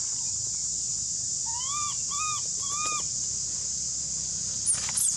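Steady high-pitched insect drone, with a few short arched calls, each rising then falling, in the first half. About five seconds in come two or three shrill upward squeaks, the loudest sounds, from a baby macaque squealing as its mother grabs it.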